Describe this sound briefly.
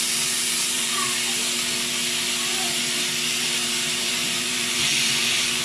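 Thin strips of seasoned meat sizzling on an electric grill plate: a steady hiss that swells briefly a few times as the strips are turned and pressed with a fork. A steady low hum runs underneath.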